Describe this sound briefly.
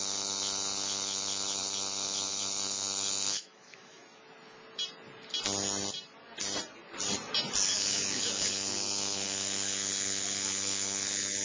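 Electric tattoo machine buzzing steadily as it inks a dog's ear.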